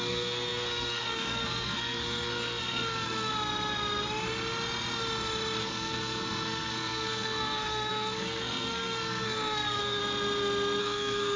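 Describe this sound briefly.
Handheld rotary tool running at high speed, a steady high whine with its bit on the rusted iron of a relic Civil War carbine, knocking off the loose rust flakes. The pitch wavers and dips several times as the bit works the metal.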